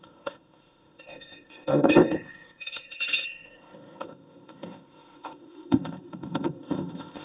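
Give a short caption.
A stirring rod clinking and ringing against a tall glass graduated cylinder in a quick run of strikes as citric acid is stirred into the water.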